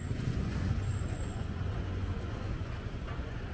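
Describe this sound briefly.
Steady low rumble of motor traffic.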